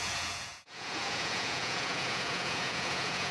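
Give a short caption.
Band sawmill machinery running steadily: an even motor hum under a continuous whir.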